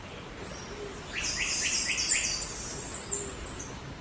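A bird calling: a burst of rapid, high-pitched notes starting about a second in and lasting a couple of seconds, over a faint steady forest background.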